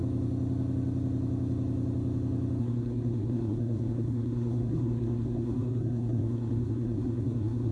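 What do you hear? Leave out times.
Kenne Bell-supercharged Ford Mustang SVT Cobra's 4.6-litre DOHC V8 idling steadily through its exhaust just after a cold start. The idle sounds like an engine with an aggressive camshaft, though it has no aftermarket cam.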